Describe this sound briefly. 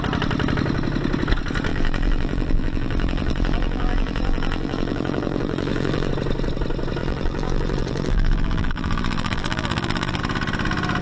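Single-cylinder diesel engine of a Kubota two-wheel walking tractor running steadily with a rapid, even chugging beat as it hauls a trailer of rice sacks through mud.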